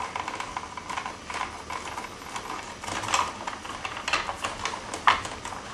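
Plastic wire nut being spun by hand onto four twisted 14-gauge copper neutral wires: irregular small clicks and scrapes, with a sharper click about three seconds in and another about five seconds in.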